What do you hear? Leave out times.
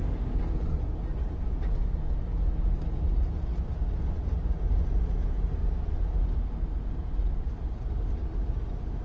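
Land Rover Defender 90's 2.2-litre four-cylinder turbo-diesel engine running steadily while the vehicle is driven, with a low, even drone of engine and road noise.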